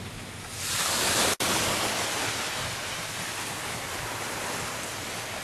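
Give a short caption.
Small waves breaking on a sandy beach.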